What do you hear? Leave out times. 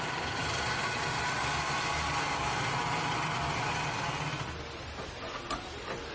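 Brass S-scale GE 44-ton diesel model locomotive running on DC.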